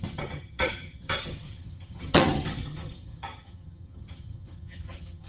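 Metal clinks and knocks from a spanner working the lathe's leveling screws as they are slackened off, with one loud metallic clank that rings on briefly about two and a half seconds in.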